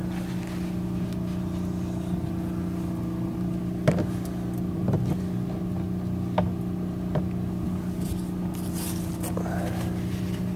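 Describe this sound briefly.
An engine running steadily at one constant pitch, with a few light knocks and rustles of hand handling over it.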